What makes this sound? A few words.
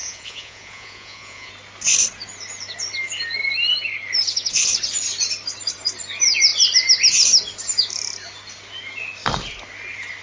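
sheep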